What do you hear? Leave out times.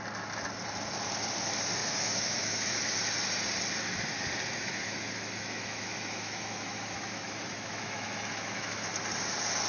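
A 1975 Sears toy electric train runs around its loop of metal track: the motor whirs and the wheels rattle on the rails over a steady low hum.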